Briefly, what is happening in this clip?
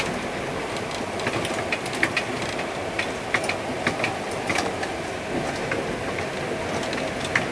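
Vehicle driving over a rough, heavily asphalt-patched road, heard from inside the cabin.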